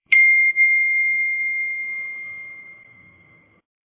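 A single ding: one clear high tone that starts suddenly and fades away over about three seconds.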